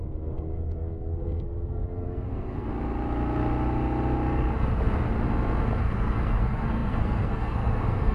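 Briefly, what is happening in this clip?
Motorcycle engine recorded by a bike-mounted camera, its pitch rising and falling with throttle and gear changes on a climbing, twisting road.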